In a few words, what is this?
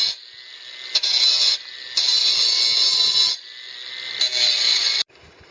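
power tool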